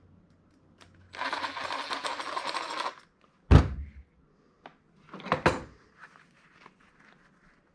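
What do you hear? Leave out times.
Dismantling noises at a metal workbench.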